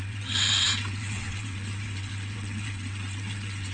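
Steady low hum with a faint hiss of background noise, and a brief soft rush of higher noise about half a second in.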